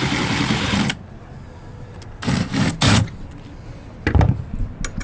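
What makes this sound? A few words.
cordless drill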